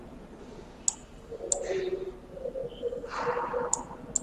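About five short, sharp computer mouse-button clicks, spread irregularly, over faint background noise.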